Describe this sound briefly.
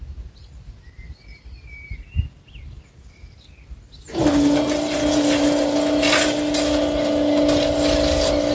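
Gusty wind rumble with birds chirping.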